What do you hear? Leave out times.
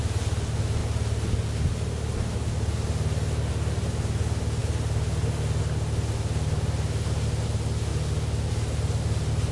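Tow boat's inboard engine running steadily at speed, a low drone under a constant rushing noise of wind and churning wake water.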